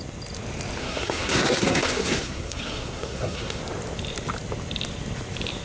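Soft rustling and scuffing of someone moving on the ground, loudest about a second and a half to two and a half seconds in, with scattered small clicks and a few faint high chirps.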